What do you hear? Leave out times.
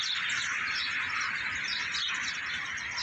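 A flock of small birds chirping and chattering, many calls at once.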